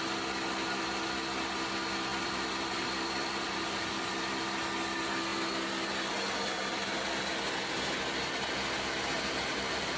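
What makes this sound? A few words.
blender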